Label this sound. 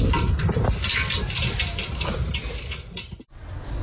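frying oil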